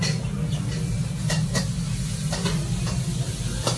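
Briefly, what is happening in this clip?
Metal ladle scraping and knocking against a wok as food is stir-fried and sizzles, with frequent sharp clanks of utensils on pans. A steady low rumble runs underneath.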